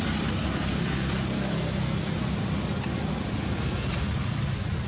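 A steady, low motor hum over constant background noise, with a couple of faint clicks about three and four seconds in.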